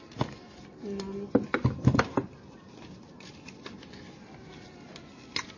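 Hard plastic clicks and knocks as a clear plastic cube display box is pried apart and its plastic base and clips are pulled off. There is a quick cluster of sharp clicks about two seconds in, and a single click near the end.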